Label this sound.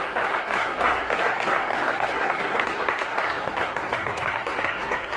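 applause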